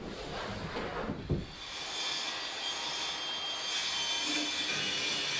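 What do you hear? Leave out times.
Handheld circular saw ripping a strip about three-quarters of an inch off a wooden board.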